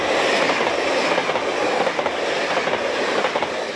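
Double-deck passenger train passing close by at speed: a loud rush of wheels on rail with rapid clicks as the wheels run over the rail joints, starting to fade near the end as the last carriage goes by.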